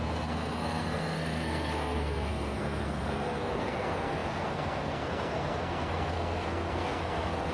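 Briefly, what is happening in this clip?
Continuous freeway traffic noise from many cars and trucks passing at speed, steady throughout.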